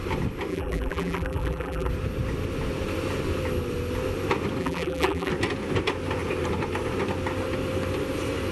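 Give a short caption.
Caterpillar 320D hydraulic excavator's six-cylinder diesel engine running steadily as the machine works.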